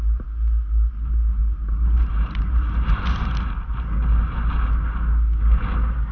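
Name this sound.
wind noise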